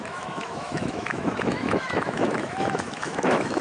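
Voices of several people talking close by, outdoors, with no single loud event.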